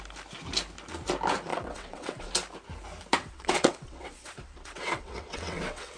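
A GoPro Hero5 Black retail box being handled and pulled open: cardboard and plastic packaging scraping and clicking, with about ten irregular knocks and snaps as the inner box slides out of its sleeve.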